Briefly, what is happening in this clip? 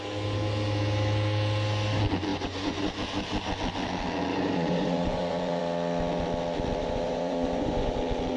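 Handheld electric power tool working into a concrete block wall.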